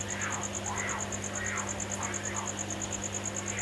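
Insect chirping steadily at a high pitch, about five even pulses a second, over a low electrical hum.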